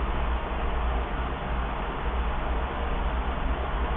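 Steady background hiss with a low hum underneath, unchanging throughout, with no distinct events.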